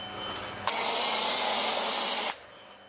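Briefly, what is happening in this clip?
Pressure washer spraying a steady stream with a thin high whistle.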